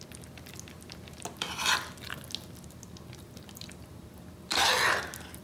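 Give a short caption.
Curry being spooned from a nonstick pan into a ceramic bowl.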